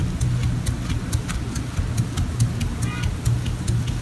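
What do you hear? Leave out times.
Hand wet sanding: a 3000-grit Trizact disc on a foam palm sanding block rubbing in quick strokes over wet single-stage lacquer paint, cutting away the oxidized layer. The strokes come as a run of faint ticks and scrapes over a steady low hum.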